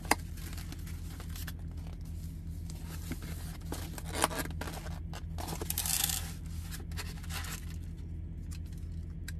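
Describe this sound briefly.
Takeout food packaging being handled.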